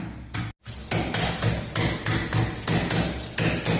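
Lemongrass stalks being pounded on a chopping board: quick, even blows about three a second, with a brief gap a little under a second in.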